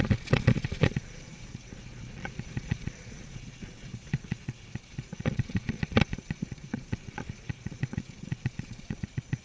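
Mountain bike rattling over a rough grassy dirt track, heard from a handlebar-mounted camera: irregular clatter and knocks from the bike and mount over the low rumble of the tyres.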